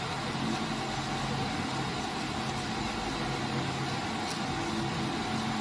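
Steady low background hum with faint droning tones underneath; no distinct stirring or scraping strokes stand out.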